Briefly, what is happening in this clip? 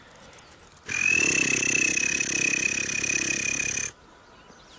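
A person whistling commands to gun dogs in place of a forgotten dog whistle, each one a steady high tone. There are two short whistles.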